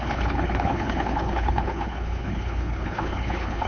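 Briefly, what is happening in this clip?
Diesel engine of heavy earthmoving machinery running steadily, its low hum shifting a little in pitch.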